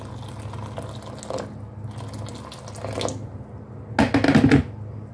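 Water poured in a stream into a pot of sauce, splashing for about three seconds. About four seconds in comes a short, loud clatter against the pot.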